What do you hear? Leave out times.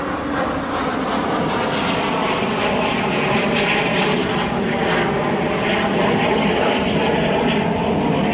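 Airplane engine drone passing low overhead, growing steadily louder.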